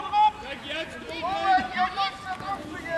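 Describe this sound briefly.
Children shouting on the field during play: a string of high-pitched calls, one after another.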